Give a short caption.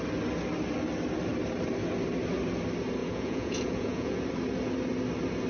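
Steady mechanical hum.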